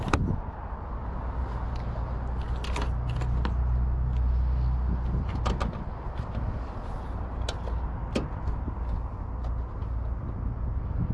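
Scattered clicks and knocks from a 2018 Jeep Wrangler Sahara's fittings being handled, over a steady low rumble that is louder between about one and a half and four and a half seconds in.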